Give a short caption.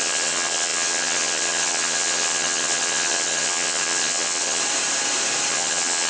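Matsuura RA1 CNC vertical machining center running: a steady whirring hiss with a thin, steady high whine through it.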